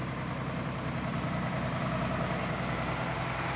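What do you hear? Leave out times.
Heavy diesel truck engines running.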